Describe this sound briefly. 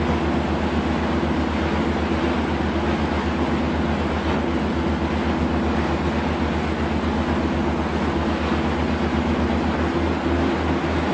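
A boat's engine running steadily with a fast low throb, under a constant rushing noise of water and wind.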